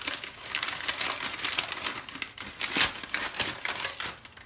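Wrapping crinkling and crackling as a new brake pad is unwrapped by hand, in dense irregular bursts that thin out and fade near the end.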